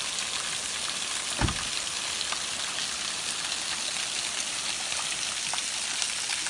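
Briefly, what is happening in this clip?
Small waterfall splashing onto rocks in a steady hiss.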